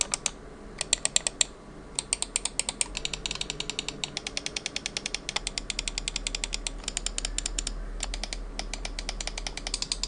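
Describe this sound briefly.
Computer-mouse scroll wheels on VXE R1-series gaming mice being rolled, a fast run of fine notched ticks.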